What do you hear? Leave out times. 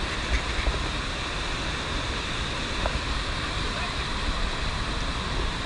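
Steady rushing of a fast-flowing rocky jungle stream tumbling over boulders in white-water cascades.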